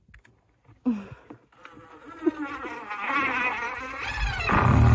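A flying insect buzzing, its pitch wavering up and down and growing louder over the last few seconds.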